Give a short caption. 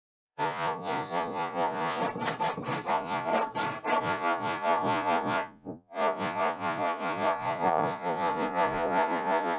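Handsaw ripping a long wooden board by hand, in fast, even back-and-forth strokes.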